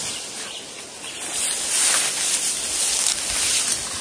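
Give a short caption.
Footsteps and rustling through tall grass and brush as someone walks a bush trail.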